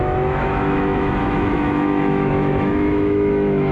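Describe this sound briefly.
Nissan S13 drift car's engine heard from inside the cabin, held at high revs through a drift.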